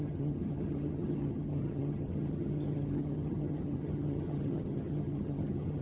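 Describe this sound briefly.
Boeing 737-800 cabin noise heard from a window seat behind the wing: a steady, deep drone of the CFM56-7B turbofan engines and airflow over the fuselage, holding even throughout.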